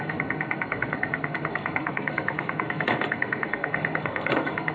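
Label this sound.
pulsing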